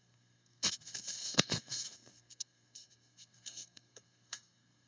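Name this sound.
rustling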